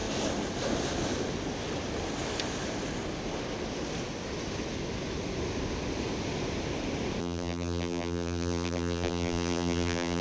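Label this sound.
ocean surf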